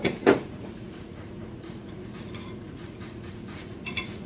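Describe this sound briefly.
Scattered metallic clinks and knocks from steel brake parts being handled: the heavy brake drum and its axle key being set down and worked with.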